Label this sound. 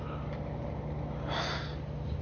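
breathing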